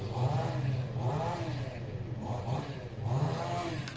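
A motor vehicle engine running over a steady low hum, its pitch rising and falling several times as it revs.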